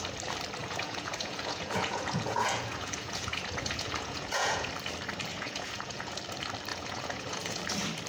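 Thick mutton and potato curry bubbling and spitting in ghee at the frying (bhuna) stage, once the ghee has separated: a steady crackly bubbling with small pops. There are a couple of louder crackles near one and a half seconds in and one sudden loud pop about halfway through.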